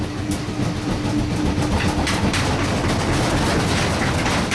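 Front-loading washing machine running and shaking violently: a loud, steady rumble with irregular rattling knocks as the cabinet shudders against the floor.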